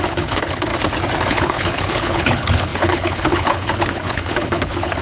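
Light, irregular pattering of rain on a van's roof, faint and steady, with a few small knocks as a gooseneck kettle and an AeroPress are handled on the counter.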